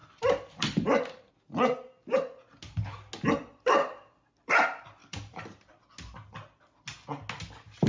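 Golden retriever puppy barking at its own reflection in a mirror: a string of short, high barks, roughly two a second, with uneven pauses.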